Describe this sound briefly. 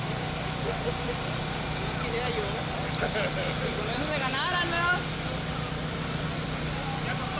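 A steady low engine hum, like a vehicle idling.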